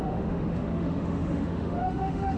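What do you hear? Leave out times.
Heavy diesel engine running steadily at idle, a constant low hum.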